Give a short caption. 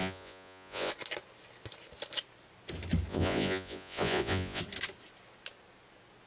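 A trading card being slid into a plastic sleeve and a rigid top loader.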